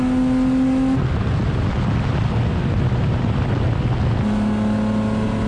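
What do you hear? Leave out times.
Racing car engine heard from onboard at full throttle.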